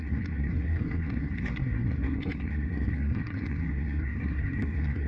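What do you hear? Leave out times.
Steady low rumble of wind buffeting the microphone of a camera moving along a paved path, with a faint, even high whine and light scattered ticks.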